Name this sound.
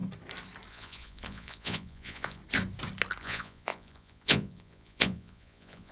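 slime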